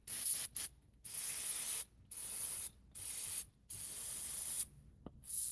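Aerosol spray can hissing in repeated bursts: three quick squirts, then a run of longer sprays lasting up to a second each.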